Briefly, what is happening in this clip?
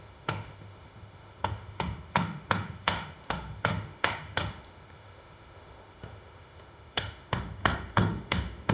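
Forged Sibin hatchet chopping and shaving a bog oak stick stood on a wooden chopping block.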